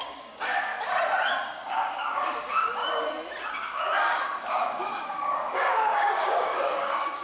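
A small dog barking and yipping repeatedly as it runs, mixed with a person's calls.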